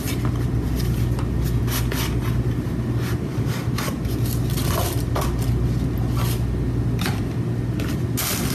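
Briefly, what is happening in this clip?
White cardboard boxes and tissue paper being handled: scattered light rustles, scrapes and taps.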